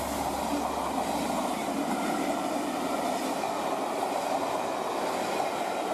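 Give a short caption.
Class 67 diesel locomotive and its train of Pullman coaches passing close by. The locomotive's low engine drone comes up first.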